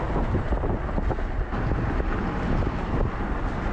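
Wind buffeting the microphone of an action camera on a moving e-bike: a loud, steady rumble, with vehicle traffic noise underneath.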